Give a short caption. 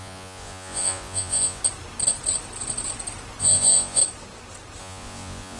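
Short bursts of high, bright jingling rattles, coming several times.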